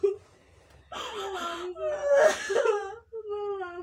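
A young woman crying and wailing: a short sob, then long drawn-out wavering cries. She is distressed, believing her mother is gravely ill.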